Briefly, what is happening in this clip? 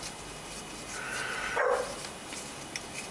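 Light clicks of a small screwdriver working a grub screw in a small steel crankshaft web.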